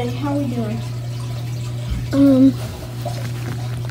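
A person's voice making short wordless sounds: a falling murmur in the first second and a brief held hum a little past halfway. A steady low electrical hum runs underneath.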